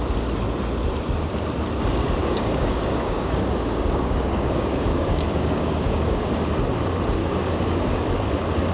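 Steady rush of river water pouring over a small weir cascade close by. Two faint clicks come about 2.5 and 5.1 seconds in.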